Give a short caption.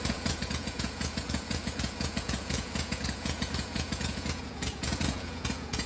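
Vehicle engine running with a fast, even firing pulse.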